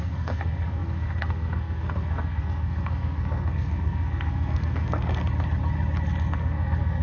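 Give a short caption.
Ram pickup truck reversing slowly toward the trailer hitch.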